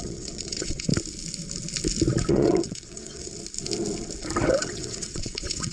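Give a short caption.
Muffled underwater sound picked up by a diver's camera.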